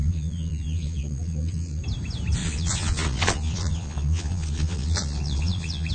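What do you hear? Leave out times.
Birds calling outdoors.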